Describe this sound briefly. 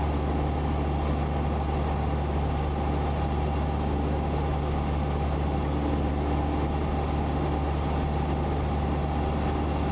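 Cessna 172's piston engine and propeller running steadily in a continuous drone.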